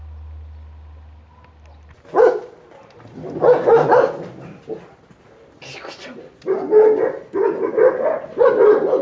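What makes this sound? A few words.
dog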